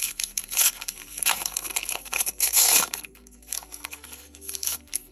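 Panini Adrenalyn XL foil booster pack torn open by hand: a dense run of sharp crackling tears and crinkles for about three seconds, then only a few quieter crinkles.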